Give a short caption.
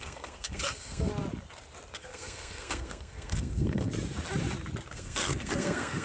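A long modelling balloon being blown up by mouth.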